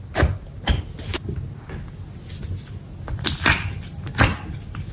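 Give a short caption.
Glossy slime being squeezed, stretched and folded by hand: irregular sticky clicks and wet pops, some in quick clusters, with quieter stretches between.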